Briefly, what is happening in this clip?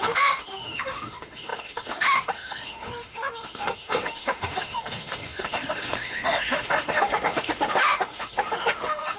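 A flock of chickens, hens and a rooster, clucking and calling continuously.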